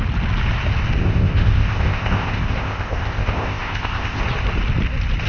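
Gusty wind buffeting the microphone with a heavy low rumble, mixed with the rustle and flap of a clear plastic sheet being pulled over a tent.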